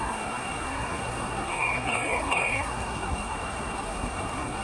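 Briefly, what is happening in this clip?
A small songbird chirping.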